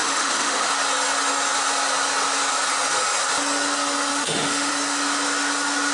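Gas burners on a glass-welding machine hissing steadily as they heat the glass neck of a colour picture tube to seal in a new electron gun. A steady low hum runs under the hiss, and there is a single click about four seconds in.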